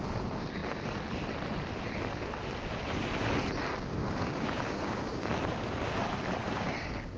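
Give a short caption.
Wind rushing over a GoPro action camera's microphone while descending a snowy slope, with the hiss of sliding on snow underneath. The noise is continuous and swells and dips.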